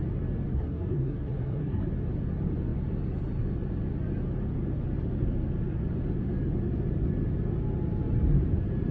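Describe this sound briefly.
Steady low cabin rumble of a Boeing 787-9 in its climb after takeoff, heard from a window seat: engine and airflow noise from its GE GEnx-1B engines.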